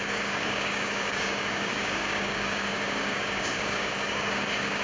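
A steady hum over an even hiss, like a running engine or machine, unchanging throughout.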